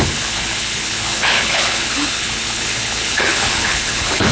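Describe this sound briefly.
Steam locomotive pulling an open passenger car: a steady hiss of steam and running noise, broken by a few sharp knocks.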